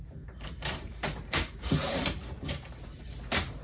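A strip of white cardstock being picked up and handled on a desk: paper rustling and sliding, with sharp taps of card or hand on the tabletop, the loudest about one and a half seconds in and another near the end.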